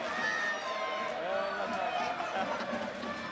Rue du Manoir, Guingamp, France - Ambiance au stade du Roudourou à Guingamp
Le stade du Roudouroù accueille la dernière rencontre du championnat D2, En Avant de Guingamp contre Le Havre. Enregistrement zoom H4.